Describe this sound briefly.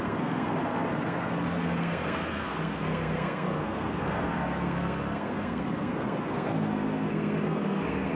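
Steady road traffic noise, with vehicle engines humming past that come and go.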